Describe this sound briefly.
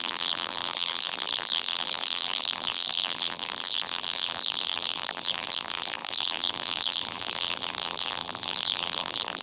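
A flock of small birds chirping busily in a tree, many short high chirps overlapping without pause. Under them runs a steady hum of city noise.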